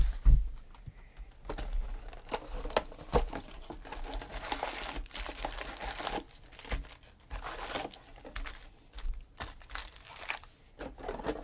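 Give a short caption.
Plastic wrap and foil trading-card packs crinkling and tearing as card boxes are opened and their packs handled, with irregular rustles and clicks.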